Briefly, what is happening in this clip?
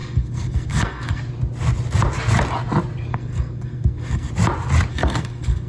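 Chef's knife slicing through a head of green cabbage on a plastic cutting board: an irregular run of crisp cuts, each ending in a knock of the blade on the board.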